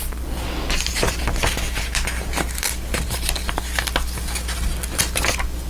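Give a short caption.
Stickers being peeled off their backing sheet and handled on paper.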